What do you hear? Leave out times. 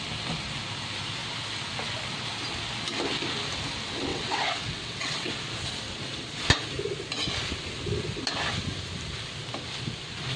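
Chicken pieces and corn kernels sautéing in a metal pan with a steady sizzle, while a metal spatula stirs and scrapes against the pan.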